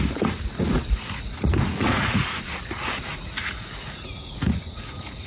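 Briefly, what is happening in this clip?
Rural outdoor ambience: a steady high insect drone with scattered short crunches and knocks.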